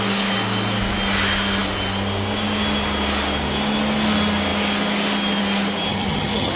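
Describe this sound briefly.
Electric sander with a dust-extraction hose running steadily against an old brick wall, grinding off the surface layer.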